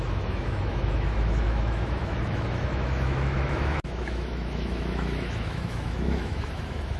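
Wind buffeting an outdoor microphone: a steady rushing noise with a heavy low rumble, broken by a brief drop-out about four seconds in.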